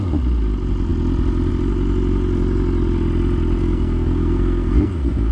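BMW S1000RR inline-four sport bike engine running at low revs, creeping along at walking pace. Its pitch briefly rises and falls near the start and again about four and a half seconds in.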